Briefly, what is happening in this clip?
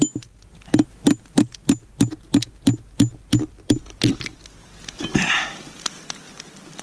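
A hatchet tapping the spine of a knife to baton-split a frozen, knotty Siberian pine stick.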